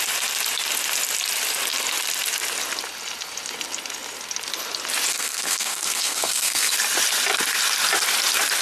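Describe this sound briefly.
Batter-coated napa cabbage leaves frying in hot oil in a pan: a steady sizzle full of fine crackles.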